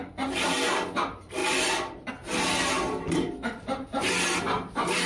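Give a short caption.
A cow being milked by hand.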